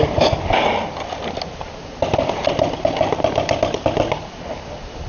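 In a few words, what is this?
airsoft gun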